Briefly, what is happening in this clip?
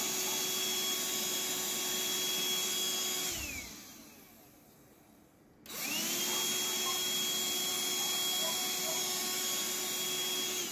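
Vacuum with a cone-shaped nozzle running steadily with a high whine, sucking clipped fur off a dog's shaved belly.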